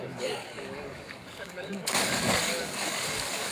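A person jumping off a boat into a lake and hitting the water with a loud splash about two seconds in, the splashing water dying away over the next second.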